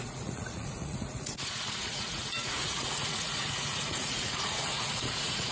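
Onions frying in hot oil in a kadai, sizzling steadily, as raw chicken pieces are added and stirred in with a spoon. There are a few sharp clicks of the spoon against the pan, and the sizzle gets louder from about one and a half seconds in.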